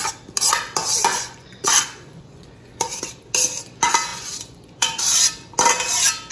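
Metal spoon scraping and clinking against a stainless steel mixing bowl as marinated carrot slices are spooned out into a glass bowl: repeated sharp clinks, about two a second, with short scraping strokes between them.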